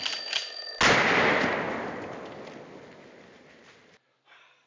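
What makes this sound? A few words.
alarm clock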